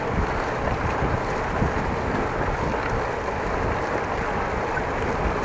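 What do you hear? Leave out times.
Steady wind noise on the microphone of a camera mounted on a moving bicycle, mixed with the rolling of the bike over the path.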